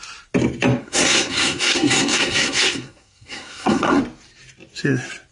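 Small homemade wooden sash plane with an O1 tool-steel iron taking a thin moulding shaving along a pine sash bar: one scraping stroke of about two and a half seconds, then a short scrape near the end. The pine's grain is tearing out under the cut.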